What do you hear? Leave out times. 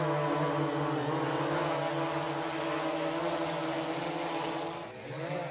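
Quadcopter drone's propellers buzzing in several layered tones that waver slightly in pitch.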